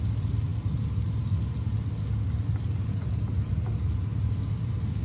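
Butter and olive oil sizzling steadily in a frying pan as a floured chicken breast is laid in, with a low steady hum underneath.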